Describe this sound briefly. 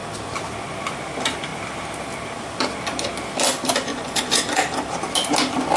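Stainless steel tong parts clicking and clinking together as they are handled and fitted at the pivot joints, in scattered bursts of small metal taps.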